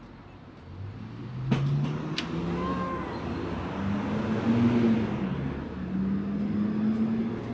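A motor vehicle's engine pulling away and accelerating close by, its pitch climbing in steps as it works up through the gears. Two sharp clicks come about one and a half seconds in.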